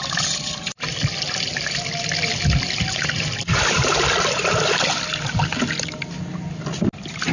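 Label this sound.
water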